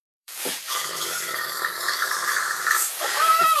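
Sleeping bags rustling as people shift in them, starting abruptly about half a second in, with a short high-pitched vocal squeal that rises and falls near the end.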